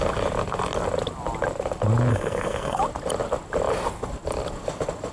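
Water sloshing and lapping around a wading angler, with clicks and rustles from handling a fishing rod and line. A brief low hum about two seconds in is the loudest sound.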